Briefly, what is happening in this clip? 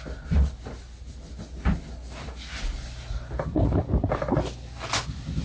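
Terry towel rubbing a wet small dog's coat during towel-drying, with scattered dull knocks from handling on the grooming table.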